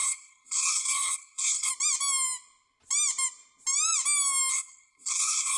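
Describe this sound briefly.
Squeaky dog toy squeezed over and over.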